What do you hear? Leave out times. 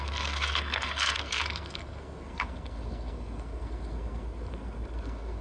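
Water splashing and trickling in a shallow river, coming in two busy stretches of rapid small splashes and clicks, with a faint steady stream between them.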